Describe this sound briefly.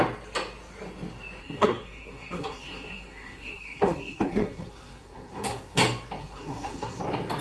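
Irregular knocks and clunks of a steel axe head and tools being handled on a workbench and clamped in a bench vise.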